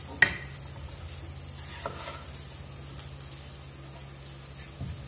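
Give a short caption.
Potatoes sizzling steadily as they fry in a covered pan.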